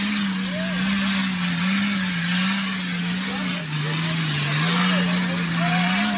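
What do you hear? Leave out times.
Nissan Patrol 4x4 engines working at high revs on a steep, rocky off-road climb. The revs surge up and down rapidly and continuously as the tyres scrabble for grip over loose dirt and rock. Spectators' voices are faintly heard.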